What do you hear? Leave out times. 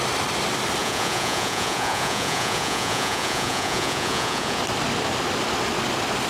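Waterfall rushing steadily.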